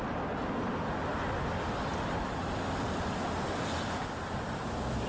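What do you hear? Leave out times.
Airbus A321 airliner's jet engines during touchdown and landing rollout: a loud, steady rushing noise.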